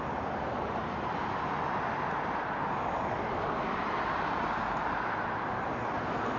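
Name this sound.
traffic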